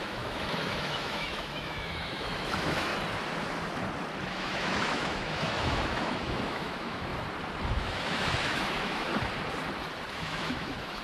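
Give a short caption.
Small waves washing up on a sandy beach in slow swells.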